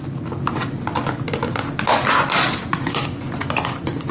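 Small paperboard box being opened by hand: a run of light clicks and taps from its flaps, with two louder snaps a little after two seconds in.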